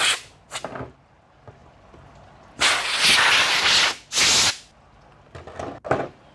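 Compressed-air blow gun hissing in short bursts, then a longer blast of about a second and a half, blowing dust off an RC car chassis.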